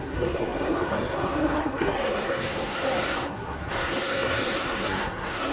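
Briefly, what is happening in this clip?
Fully automatic crystal-making machine working glass almond pendants: a loud, harsh hiss of glass being ground, broken by several short pauses, over a steady low hum.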